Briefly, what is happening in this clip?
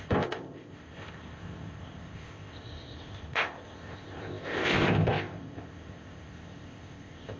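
Large empty steel tank being pushed and rolled on corrugated metal sheeting.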